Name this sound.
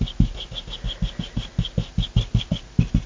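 paintbrush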